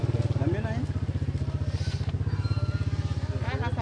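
An engine idling steadily: a low, rapid, even pulse that holds the same speed throughout.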